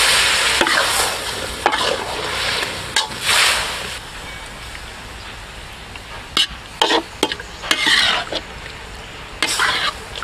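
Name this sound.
wok frying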